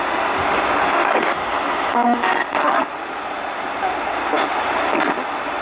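RadioShack 20-125 AM/FM/shortwave radio used as a ghost box, sweeping continuously through stations: a steady static hiss broken about six times by brief, chopped fragments of broadcast voices.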